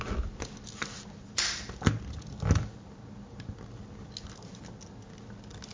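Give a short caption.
Victorinox Explorer Swiss Army knife being handled, its blades and tools clicking and snapping as they are opened, worked and shut.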